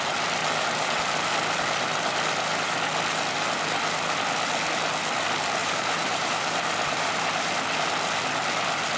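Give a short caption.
Rolls-Royce Merlin V12 aero engine on a static test stand, running steadily and loudly at a constant speed, with its propeller spinning, and no change in pitch.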